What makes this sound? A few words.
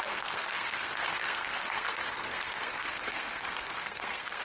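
applause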